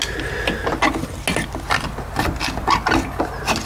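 Small screwdriver scraping and picking hardened carbon deposits out of a Citroën 2CV 425 cc cylinder head's port and valve, a string of faint, irregular scratches and clicks of metal on metal and caked carbon.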